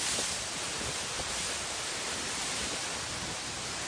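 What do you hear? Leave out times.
Niagara Falls pouring into the churning river at its base: a steady, loud rush of water.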